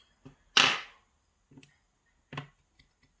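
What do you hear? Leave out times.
Keys, tweezers and small metal lock parts clicking and tapping against a pin tray as they are handled and set down: a string of separate sharp ticks.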